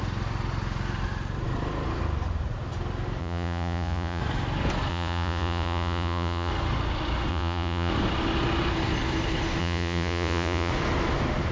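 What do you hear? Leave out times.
Riding on the back of a motorcycle taxi: the bike's engine running under a continuous heavy rumble of road and wind noise, with other traffic around.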